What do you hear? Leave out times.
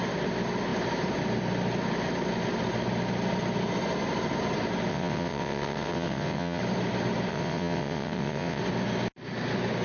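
Rice combine harvester's engine running steadily while its controls are worked.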